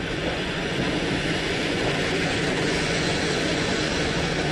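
Electric commuter train running: a steady rushing noise with a low hum.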